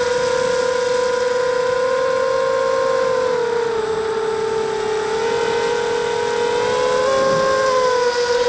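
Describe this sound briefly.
Small FPV drone's electric motors and propellers whining, heard through its onboard camera.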